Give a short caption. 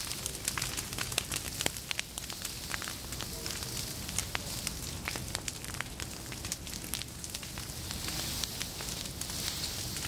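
Prairie fire burning through dry, standing tall forbs such as goldenrod: dense crackling and popping over a steady hiss.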